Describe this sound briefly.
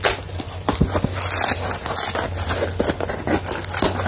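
Utility knife cutting and hands tearing at a taped cardboard package: a run of scratchy crackles and sharp snaps of tape and cardboard.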